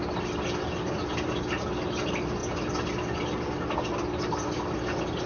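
Aquarium water trickling and bubbling in small drips, over a steady low hum.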